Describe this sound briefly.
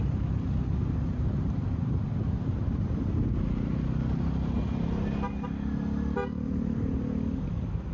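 Yamaha Aerox 155 scooter's single-cylinder engine running under way, with wind and road noise from town traffic.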